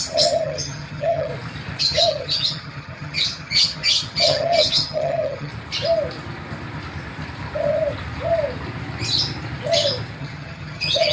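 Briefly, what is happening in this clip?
Kelantan-type spotted dove (tekukur) cooing in repeated phrases of three to five short, falling coo notes, with short pauses between phrases. Brief high chirps come in between the phrases.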